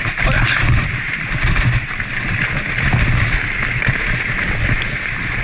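Mountain bike rolling down a dirt trail: a steady low rumble of tyres and riding noise on the bike-mounted microphone, with a few sharp clicks and knocks from the bike.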